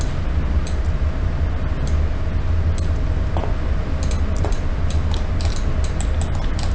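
Irregular clicks of a computer mouse and keyboard while operating 3D software, coming in a quicker run near the end, over a steady low hum.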